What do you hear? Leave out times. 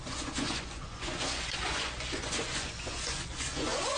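Zippers on a Powerbag Business Class backpack being pulled along its pockets in several short runs, with the nylon fabric rustling as it is handled.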